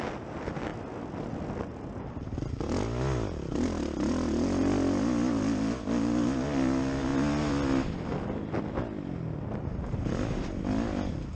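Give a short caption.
Motocross dirt bike engine revving hard under race riding, heard from an on-bike camera: the pitch climbs and drops again and again as the rider accelerates, shifts and backs off.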